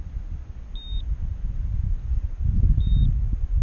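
Drone remote-control alert beep: a short high beep every two seconds, sounding twice, signalling that the Yuneec Mantis Q is flying in return-to-home mode. Under it, a low rumble of wind on the microphone grows louder about halfway through.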